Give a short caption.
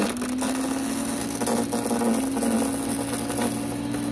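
Sun Joe 15-amp electric chipper-shredder running with a steady motor whine as straw and manure are fed through.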